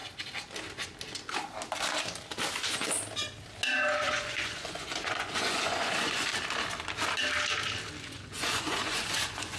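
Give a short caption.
A sheet of paper rustling and crackling as it is rolled into a cone by hand, with dry puffed rice crunching and rattling against a steel bowl.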